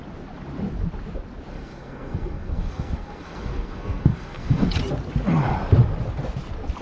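Low wind rumble buffeting the microphone and water lapping against a small boat's hull, with a few soft knocks past the middle.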